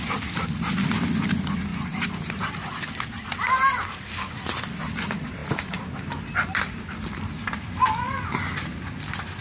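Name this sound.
dog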